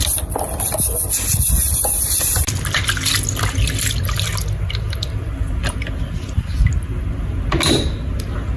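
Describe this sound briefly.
Pistons and connecting rods from a BMW engine being scrubbed with a sponge in a tray of dirty soapy water: water sloshing, splashing and dripping.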